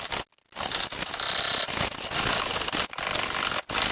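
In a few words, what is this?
sanding sponge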